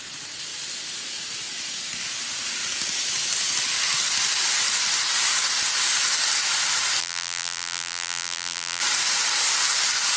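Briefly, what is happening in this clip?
N-gauge Keikyu New 1000 series model train running on plastic track: a steady whirring, hissing rolling noise from its wheels on the rails and its motor, growing louder as the train comes closer.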